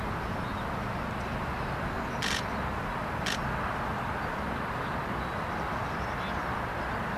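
Steady low outdoor background noise with two short sharp clicks, about two and three seconds in.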